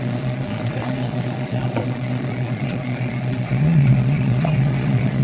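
Water boiling in a pot of corn cobs: bubbling with scattered small ticks and pops over a steady low hum that grows louder about three and a half seconds in.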